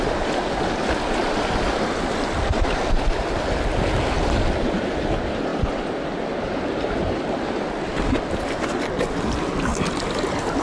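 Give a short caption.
Fast-flowing river rushing over rocks, a steady wash of water noise.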